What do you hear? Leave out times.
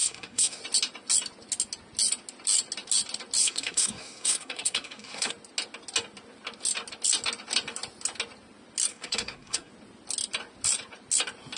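Hand ratchet wrench clicking as it turns the differential's pinion-shaft lock bolt in a 2004 Dodge Ram 1500 rear axle.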